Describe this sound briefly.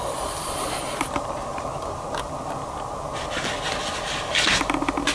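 Light scattered taps and clicks of a calico kitten's and a red Abyssinian cat's paws on a floor mat and against a wire pet pen.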